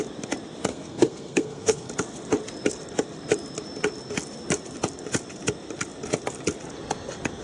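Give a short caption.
A wooden stick used as a pestle, pounding with quick, regular strokes.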